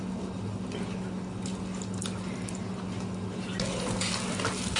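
Hands squeezing and kneading tamale masa with red chile sauce, wet squelching and squishing that grows denser and louder in the last second or so.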